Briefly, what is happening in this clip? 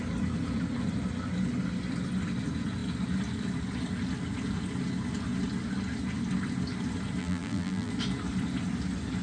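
Steady low rush of circulating water in a reef aquarium, with a few faint ticks scattered through.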